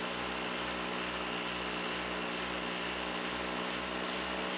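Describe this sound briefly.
Small light-aircraft engine running in flight, heard with a rush of wind.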